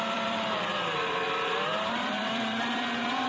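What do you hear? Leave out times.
FPV quadcopter's brushless motors and propellers whining, the pitch rising and falling with the throttle.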